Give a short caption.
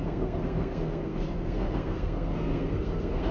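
R188 subway train running along the track, a continuous steady running noise.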